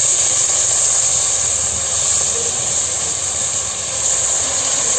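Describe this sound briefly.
Chicken pieces frying in hot oil in an open pressure cooker: a steady sizzling hiss.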